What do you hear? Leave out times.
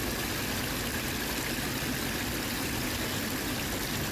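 Hotpot broth at a rolling boil in a metal pot, bubbling steadily.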